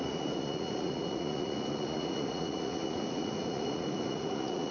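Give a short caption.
New York City subway train running through a tunnel, heard from inside the car.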